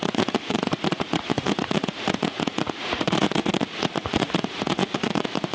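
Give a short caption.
A fireworks display firing a dense, unbroken barrage of aerial shell bursts and crackling, the reports following one another so quickly that they run together.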